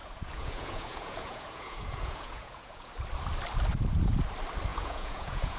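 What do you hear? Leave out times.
Shallow creek water running.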